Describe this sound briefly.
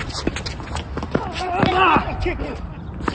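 Tennis ball struck by rackets and bouncing on a hard court in a doubles rally.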